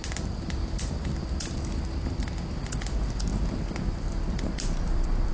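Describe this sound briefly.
Campfire crackling: irregular sharp pops and snaps over a low rumble.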